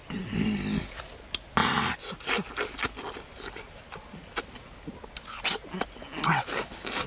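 A person eating watermelon close to the microphone: crisp bites and chewing, with clusters of crunching about one and a half seconds in and again near the end.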